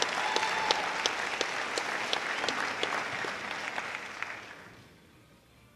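Audience applauding, with a few sharp individual claps standing out; the applause dies away about four and a half seconds in.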